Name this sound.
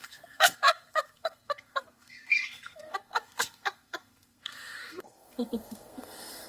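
baby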